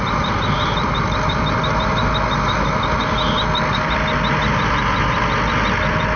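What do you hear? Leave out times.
Combine harvester engine running steadily at a distance, an even mechanical drone without change.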